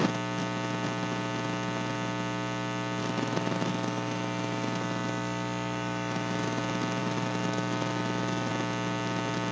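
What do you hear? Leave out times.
Steady electrical mains hum, a buzz with many even overtones in the recording's audio.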